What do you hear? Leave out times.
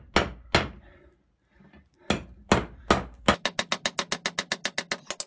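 Hand hammer forging red-hot rebar on a small Harbor Freight anvil.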